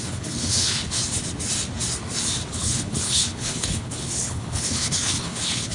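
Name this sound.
cloth rubbing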